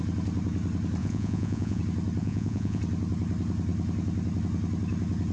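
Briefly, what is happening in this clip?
A steady low mechanical hum at one unchanging pitch, engine-like in kind.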